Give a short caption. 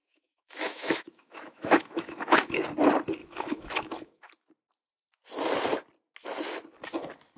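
Close-miked eating of thick ramen noodles.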